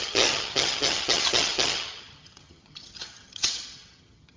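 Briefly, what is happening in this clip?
Sharp cracks echoing through a metal-clad warehouse during an airsoft skirmish: one.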